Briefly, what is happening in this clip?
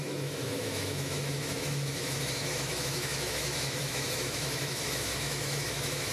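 Ford 347 stroker V8 (a 302-based small-block with a 3.4-inch stroke) on an engine dyno, idling steadily at about 1,000 rpm.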